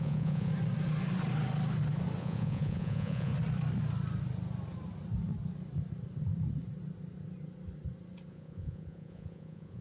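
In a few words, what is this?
vehicle engine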